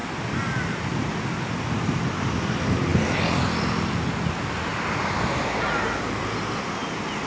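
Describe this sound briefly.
Steady rushing noise of wind on the microphone and river water.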